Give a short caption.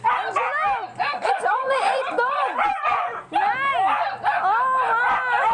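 Dogs whining and yipping, one high rising-and-falling cry after another with only short gaps.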